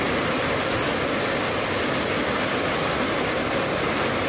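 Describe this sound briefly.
Heavy rain falling steadily, a dense even hiss.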